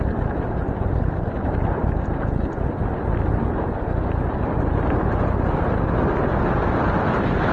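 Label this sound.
wind noise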